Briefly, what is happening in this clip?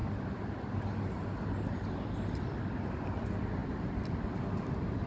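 Steady low rumble of distant road traffic from a busy multi-lane highway bridge.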